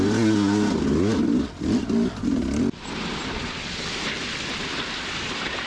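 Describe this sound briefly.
Sherco 300 two-stroke dirt bike engine revving up and down in repeated bursts of throttle, dropping back between them.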